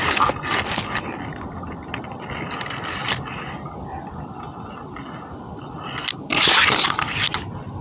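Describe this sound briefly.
A cat sniffing and chewing at dry grass right at the microphone, with close crunching and scraping of the stalks in short bouts.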